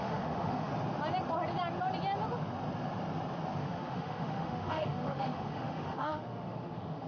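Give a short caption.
Auto-rickshaw engine running steadily, with intermittent talking over it.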